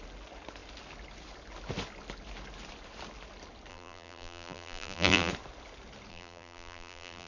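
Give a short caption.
A shallow, half-frozen forest stream trickling steadily through leaves and ice.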